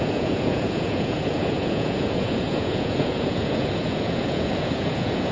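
Steady rushing of water pouring down a stepped stone dam spillway and rock falls into a pool.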